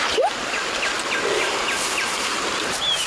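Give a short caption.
Outdoor ambience of birds chirping and an insect's thin high steady drone over a steady background hiss.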